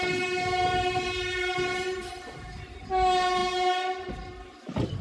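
WAP-4 electric locomotive's horn sounding two single-pitched blasts, a long one of about two and a half seconds and then a shorter one of about a second, over the low rumble of the running train.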